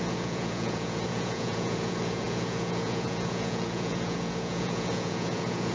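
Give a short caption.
Cessna 172's piston engine and propeller droning steadily in flight, heard from inside the cockpit.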